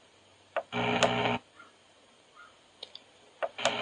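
Bose Acoustic Wave CD-3000 radio seeking up the AM band, muted between stops. Twice it lets through a short burst of sound, each just after a click: about a second in, and again near the end.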